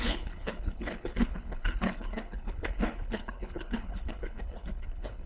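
Close-miked chewing of a frozen ice cream bar with a coated shell: irregular crunching and mouth sounds several times a second, over a steady low hum.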